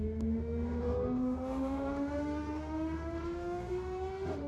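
Supercar engine accelerating hard, its pitch climbing steadily, then dropping suddenly with an upshift near the end and starting to climb again.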